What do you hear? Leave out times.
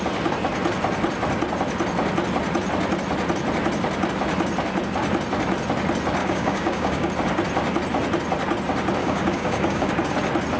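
Atlas horizontal steam engine running steadily, its flywheel and drive belts turning, with steam escaping around the cylinder.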